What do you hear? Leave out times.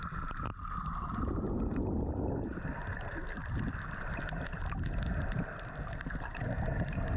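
Boat under way: its engine running steadily with water rushing and sloshing against the hull and wind on the microphone.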